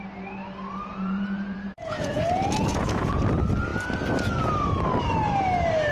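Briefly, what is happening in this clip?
Emergency vehicle sirens in wail mode.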